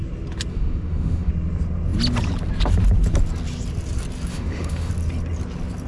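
Steady low hum and rumble on a bass boat's bow deck, with a few sharp knocks and a louder thump around two to three seconds in as the angler sets the hook hard on a fish.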